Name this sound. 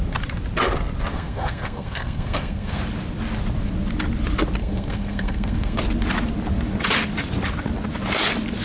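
snow shovel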